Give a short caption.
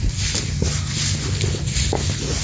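Sheep jostling close around a person on grass: faint rustling and a few light ticks over a low steady rumble.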